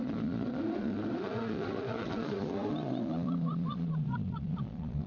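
Twin-turbo 408 stroker V8 of a 1969 Camaro, through a NASCAR-style flat side-exit exhaust, revved from idle in a few quick blips up to a peak and let fall back to idle.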